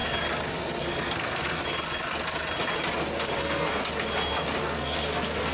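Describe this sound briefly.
Skid steer engine and hydraulic Simex rotor crusher bucket running steadily as they crush demolition rubble.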